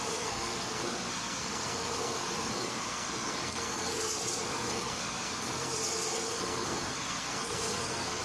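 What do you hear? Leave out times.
Milling machine running.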